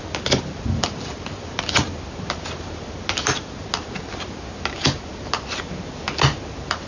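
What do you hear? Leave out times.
A deck of tarot cards being shuffled by hand: runs of quick flicking clicks as the cards slip off one another, in several bursts.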